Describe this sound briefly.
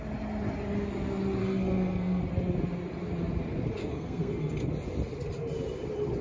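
HÉV suburban electric train of the H7 line pulling into a station and slowing.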